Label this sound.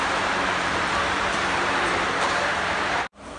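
noise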